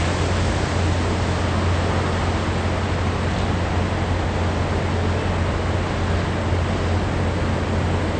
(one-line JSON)
{"title": "Civic Boulevard, Taipei City - Noise and the sound of birds", "date": "2015-01-27 14:02:00", "description": "Noise and the sound of birds\nZoom H2n MS +XY", "latitude": "25.05", "longitude": "121.52", "altitude": "4", "timezone": "Asia/Taipei"}